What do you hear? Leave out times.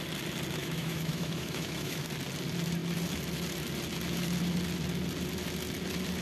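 Inside a Toyota Rush driving in heavy rain: a steady rush of rain on the car and tyres on the wet road, over a low engine hum that climbs slowly in pitch.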